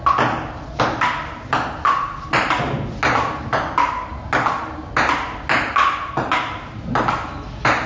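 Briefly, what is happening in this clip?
Table tennis ball clicking off bats and bouncing on a wooden board table, first in short rallies with pauses.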